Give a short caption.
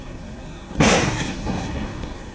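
Gunshots from a shooting range: four sharp reports.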